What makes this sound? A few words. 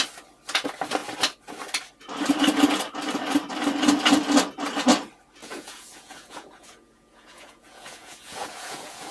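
sewing machine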